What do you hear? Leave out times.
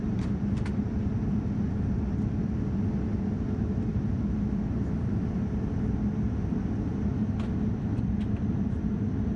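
Steady cabin noise of a Boeing 787-9 airliner in descent, heard from inside the cabin: a low rumble of airflow and its GEnx-1B engines with a steady hum.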